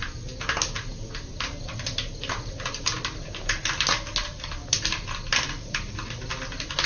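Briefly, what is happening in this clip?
Mustard seeds popping and spluttering in hot oil while tempering.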